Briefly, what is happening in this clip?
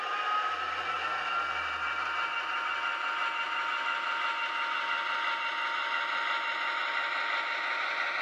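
Sound-equipped HO scale MTH model of a Santa Fe F7 diesel locomotive, its DCS sound system playing a diesel engine sound steadily.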